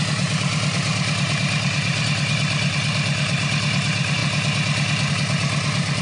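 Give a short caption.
Yamaha VMAX's V4 engine idling steadily.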